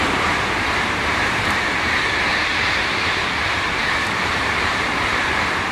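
An N700-series Tokaido Shinkansen train passing through the station at speed without stopping: a loud rush of air and wheel noise that cuts in suddenly as the nose arrives, holds steady, and starts to fade near the end.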